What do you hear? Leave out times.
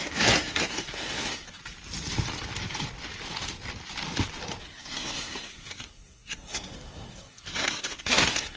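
Dry leaf litter rustling and crunching in irregular bursts as mushrooms are searched for and picked on the forest floor.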